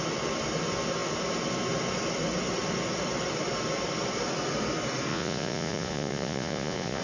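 Steam boiler's burner firing with a steady rushing noise, then shutting off near the end as steam pressure reaches about 1¾ pounds and the pressure control cuts out.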